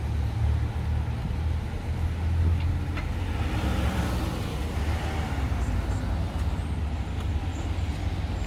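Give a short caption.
Road traffic on a town street: cars driving past over a constant low rumble.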